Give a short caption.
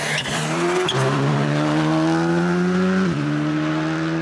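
Rally car engines at full throttle, revving hard and shifting up through the gears.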